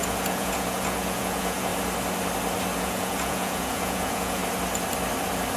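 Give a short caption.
2014 Chevrolet Silverado's engine idling steadily, an even low hum.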